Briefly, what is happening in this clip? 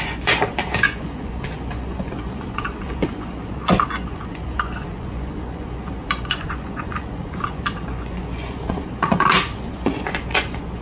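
Scattered clicks and light knocks of plastic parts being handled: a white sensor cable and its connector, plugged into a port on a plastic alarm host box.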